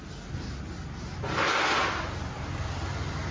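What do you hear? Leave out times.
Engine running with a steady low rumble.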